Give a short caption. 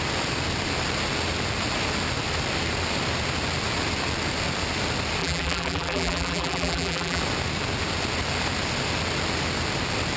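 Steady, loud rush of airflow over a camera mounted outside, under the wing of a Cessna 162 Skycatcher in flight, with no change in level.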